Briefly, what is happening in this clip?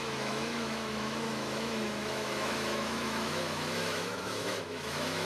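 Engine of a lifted Mercedes-Benz sedan mud car on oversized mud tires, revving hard under throttle as it runs a dirt course.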